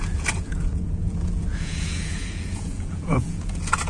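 Steady low rumble inside a car's cabin as it rolls slowly, with a single light click about half a second in.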